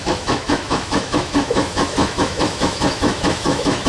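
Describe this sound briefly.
Danish class F 0-6-0 tank locomotive No. 656 working a train of coaches.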